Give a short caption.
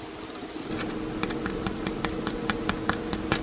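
Crust of a freshly baked baguette crackling under a finger.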